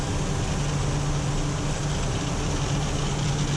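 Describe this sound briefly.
Aircraft engine drone heard from inside the cabin, a steady low hum that pulses slowly and regularly.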